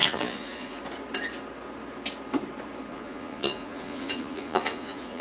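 Scattered metal clinks and clatters, about one a second, as a wire cooling rack is lifted and moved and a metal slotted spatula knocks against a steel saucepan, over a low steady hum.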